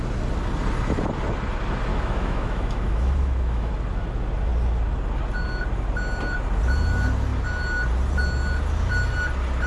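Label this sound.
backup alarm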